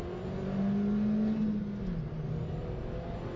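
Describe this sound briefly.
2014 Nissan Juke Nismo RS's turbocharged 1.6-litre four-cylinder breathing through an Injen 3-inch SES exhaust. First it makes a full pull in sport mode heard from inside the cabin, the engine note climbing and falling back a couple of times.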